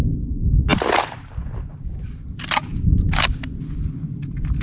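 A 12-gauge Benelli Supernova pump shotgun fires one Lyman slug about a second in. Two sharp clacks follow, a little over half a second apart, as the pump action is cycled. A few light clicks come near the end.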